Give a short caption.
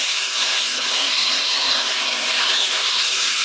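Reciprocating saw running steadily while cutting through a walk-in refrigerator wall, its motor whine wavering slightly under load over a harsh, hissing cutting noise.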